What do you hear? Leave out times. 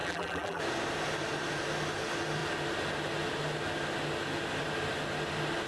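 Metal lathe running steadily while a threading tool cuts a thread on a long thin steel rod for a clamp screw.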